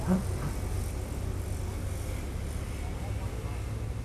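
Dirt bike engine idling steadily at a low, even level.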